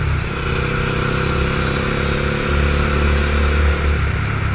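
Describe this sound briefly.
Motorcycle engine under way.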